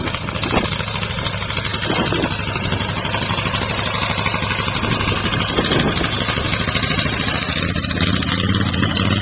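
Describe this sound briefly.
Lifted golf cart's small petrol engine running as the cart drives over rough ground.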